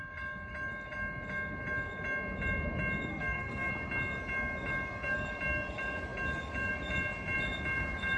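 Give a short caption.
Railroad crossing bell ringing steadily and repeatedly while a freight train of boxcars rolls through the crossing.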